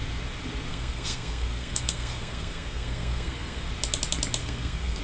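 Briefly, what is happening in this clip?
Computer keyboard keys and mouse clicking in scattered taps.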